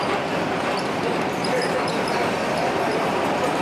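Steady running noise of an old streetcar in motion, heard from on board, with voices under it.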